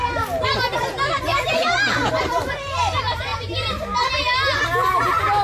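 A group of children's voices talking and calling out over one another while they play, with no one voice standing out.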